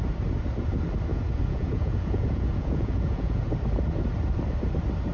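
Steady low rumble of a car's road and tyre noise heard from inside the cabin while driving at highway speed.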